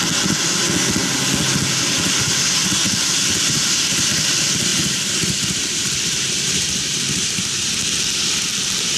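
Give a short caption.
N-gauge model trains, a Kintetsu 23000 series Ise-Shima Liner and an 80000 series Hinotori, running on curved plastic track: a steady rolling rattle and hiss of wheels and motors.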